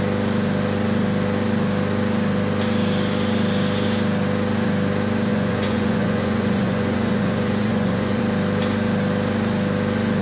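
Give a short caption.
Steady motor hum of a vacuum RF body-contouring machine's vacuum pump, pulsing quickly and evenly.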